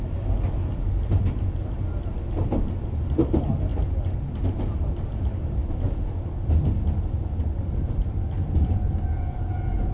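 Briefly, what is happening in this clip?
Isumi Railway 200-series railbus's underfloor diesel engine idling while the car stands at a station, a steady low drone with scattered knocks.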